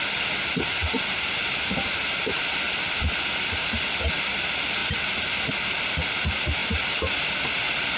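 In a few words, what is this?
computer mouse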